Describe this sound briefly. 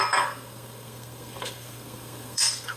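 Kitchenware knocking against an aluminium pressure cooker.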